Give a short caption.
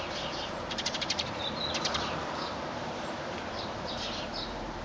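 Birds chirping in short high notes over a steady hiss of wind and rain.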